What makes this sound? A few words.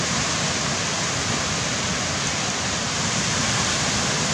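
surf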